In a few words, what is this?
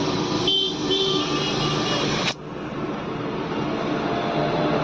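air compressor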